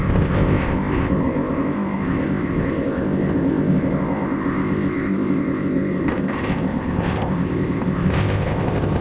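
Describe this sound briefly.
Ski-Doo snowmobile engine running under steady throttle at speed, its pitch wavering a little, with wind on the microphone.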